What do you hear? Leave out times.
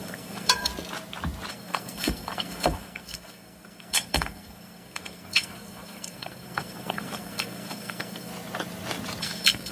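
Close-miked eating of a green salad: crisp lettuce crunched and chewed, with frequent small clicks and scrapes of a fork against a glass bowl, over a steady low hum.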